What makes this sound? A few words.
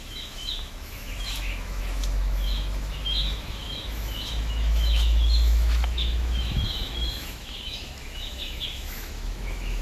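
bird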